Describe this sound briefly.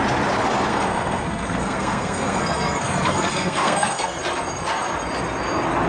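Seagrave fire engine's diesel engine running steadily as the truck pulls slowly out of the station bay.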